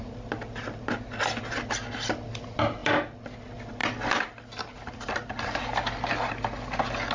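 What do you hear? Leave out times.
Accessory packaging being opened by hand: rubbing and scraping with a string of sharp clicks and snaps.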